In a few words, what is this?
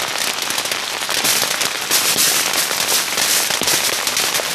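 rain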